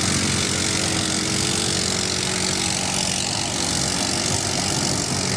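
Quad (ATV) engine running hard at a fairly steady pitch as the quad spins doughnuts in deep mud, with a steady hiss over it.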